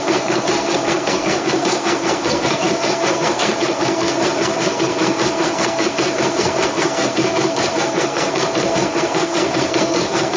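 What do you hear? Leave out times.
YOKO portable computerized embroidery machine stitching at a steady, fast, even rhythm without stopping. It is on a test run for its thread-break / presser-foot sensor error.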